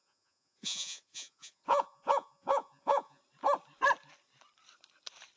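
Native Vietnamese hunting dog barking at a snake hidden under an overturned wheelbarrow: six short, sharp barks in quick pairs about one and a half seconds in, then faint rustling.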